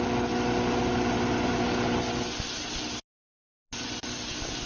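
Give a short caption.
Hammer mill running loud and steady while crushing palm kernel shell.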